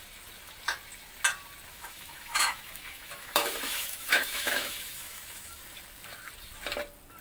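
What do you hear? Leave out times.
Metal spatula stirring and scraping around a metal wok of simmering sauce and vegetables.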